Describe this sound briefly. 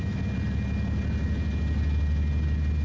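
Freight train cars rolling through a grade crossing: a steady low rumble of steel wheels on rail.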